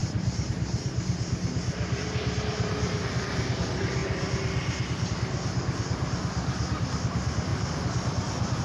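A low engine rumble running steadily with a fast, even pulse.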